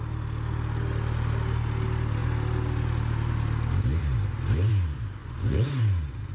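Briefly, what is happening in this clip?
2018 Kawasaki Ninja 1000's inline-four engine idling steadily through its stock exhaust.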